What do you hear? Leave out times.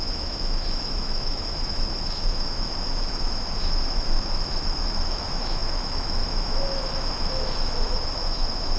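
Crickets chirring in a steady, unbroken high-pitched chorus.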